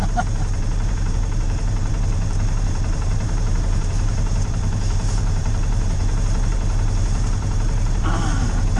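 Side-by-side UTV engine idling steadily, a low even rumble heard from the seat inside the open cab.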